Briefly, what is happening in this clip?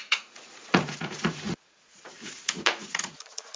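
Clicks and knocks of a Bosch GWS 7-115 angle grinder's plastic body being handled in gloved hands.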